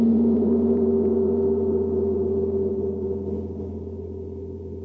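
A two-and-a-half-foot Sabian Chinese gong, just struck with a felt mallet, ringing out in a deep, dark tone with long overtones, one overtone swelling about a second in, the whole slowly fading.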